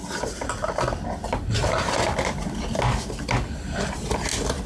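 Cardboard and plastic camera packaging being handled: irregular sharp clicks and taps with light rustling, the loudest about three seconds in.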